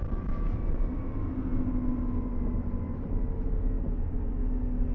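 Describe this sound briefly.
A single-deck bus's engine and drivetrain heard from inside the passenger saloon as the bus is driven hard at road speed, with road rumble underneath.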